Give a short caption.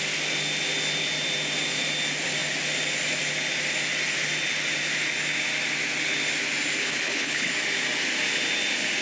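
Woodworking machinery running steadily in a joinery workshop: a continuous rushing, whining hiss that slowly wavers, over a steady low hum. This is typical of a dust-extraction system and a circular saw running idle.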